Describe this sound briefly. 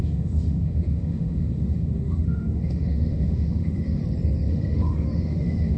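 Outdoor ambience: a steady low rumble with a constant high insect drone, and a few brief, scattered chirps.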